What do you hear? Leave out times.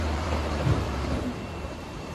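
Forklift working in a warehouse loading yard: its engine running with a low hum that rises and falls, its reversing alarm giving short, high beeps, and a few sharp clunks of loading.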